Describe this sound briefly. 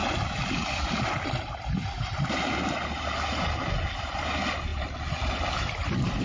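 Water splashing and sloshing around a person's legs as he wades through waist-deep water: a steady rushing wash.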